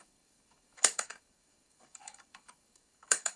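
Plastic turning knob on a Sunny Starscout toy lantern clicking as it is twisted: two quick runs of clicks about two seconds apart, with fainter ticks in between.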